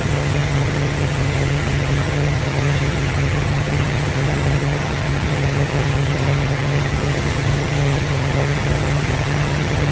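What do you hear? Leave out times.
Concept2 SkiErg's air-resistance flywheel spinning under continuous pulls: a steady whirring drone.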